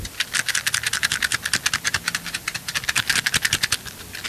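A matchbox shaken rapidly, its matches rattling in quick clicks, picked up by a Kevler DM950 dynamic microphone from behind, the rear of its supercardioid pattern, so it comes through thin and fairly faint. The rattling thins out near the end.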